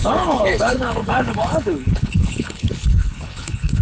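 An animal call: a pitched cry that swoops up and down about six times over the first two seconds, then breaks off into low, irregular thuds.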